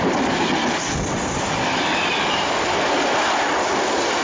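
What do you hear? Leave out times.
Locomotive-hauled passenger train's coaches passing close at speed: a loud, steady rush of steel wheels running on the rails.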